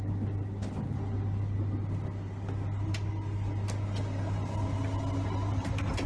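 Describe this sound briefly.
Class 321 electric multiple unit running, heard from inside the carriage: a steady low hum and rumble with scattered sharp clicks.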